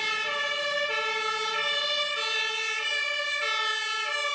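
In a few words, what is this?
siren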